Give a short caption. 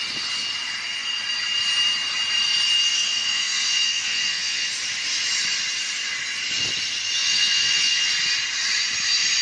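A long Union Pacific intermodal freight train rolling around a curve.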